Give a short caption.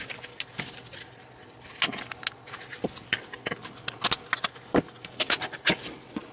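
Hands-on work taking apart a General Electric air conditioner for scrap metal: scattered clicks and clanks of metal parts.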